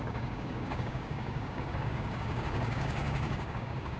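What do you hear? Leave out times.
Several go-kart engines idling together, a steady low hum.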